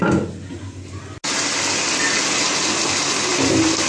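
A glass pot lid set down on a cooking pot with a brief clatter. After a cut about one and a half seconds in, a steady hiss of chicken and tomato gravy simmering in the open pot.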